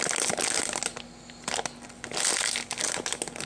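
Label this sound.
plastic bag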